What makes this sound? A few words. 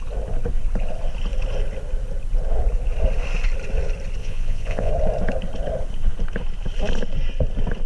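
camera handling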